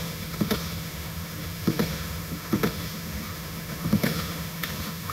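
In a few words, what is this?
computer mouse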